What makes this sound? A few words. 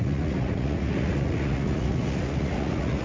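freight train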